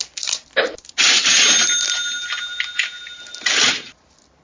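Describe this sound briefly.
Hands unwrapping a plastic-and-foil toy package.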